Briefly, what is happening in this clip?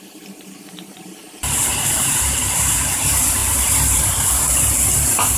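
Pork and vegetables sizzling in a frying pan while a wooden spatula stirs them, with scrapes and knocks of the spatula on the pan.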